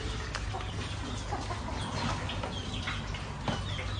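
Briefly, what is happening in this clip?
Chickens clucking and chirping in short, irregular calls, with scattered sharp knocks and a steady low hum underneath.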